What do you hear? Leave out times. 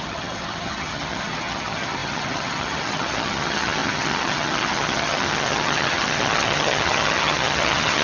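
Small mountain stream rushing over rocks.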